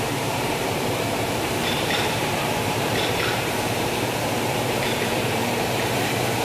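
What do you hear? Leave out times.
Steady drone of woodworking machinery running in a furniture workshop.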